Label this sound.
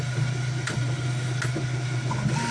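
3D printer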